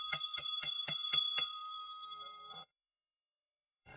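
A small bell struck rapidly, about four rings a second. The strikes stop about one and a half seconds in and the ringing fades out by about three seconds in.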